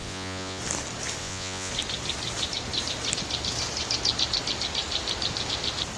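A small songbird singing a long run of quick repeated high notes, about seven a second, starting about half a second in and stopping sharply near the end. It sounds over a steady background hiss.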